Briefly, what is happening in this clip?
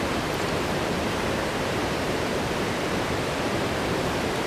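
Steady rushing of river water, a loud, even noise without a break.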